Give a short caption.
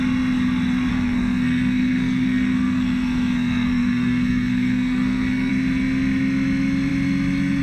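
Onboard sound of a Triumph Daytona 675's three-cylinder engine running hard on track. It holds a steady note for long stretches.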